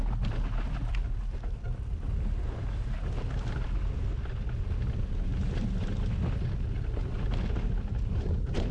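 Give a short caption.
Wind buffeting the microphone as a mountain bike rides down a rough dirt and gravel trail, with the bike's rattles and knocks over the bumps.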